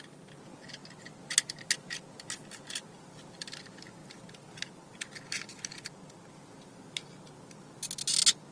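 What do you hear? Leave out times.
Hard plastic clicks, ticks and rattles of a suction-cup windshield mount being handled and its parts snapped together.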